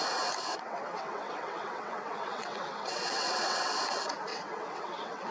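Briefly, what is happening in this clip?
The built-in lens motors of a Nikon Coolpix P1000 superzoom camera whir in three short spells as the lens zooms in and the autofocus hunts, catching the near branch instead of the moon. Two sharp clicks come with the first two spells.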